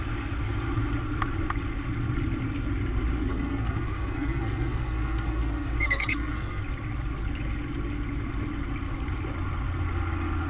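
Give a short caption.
Tawny owl chicks giving short, high, hissing begging calls.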